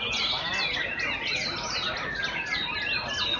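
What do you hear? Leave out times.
Many caged white-rumped shamas (murai batu) singing at once in a contest: a dense, unbroken chorus of overlapping whistles, trills and chirps.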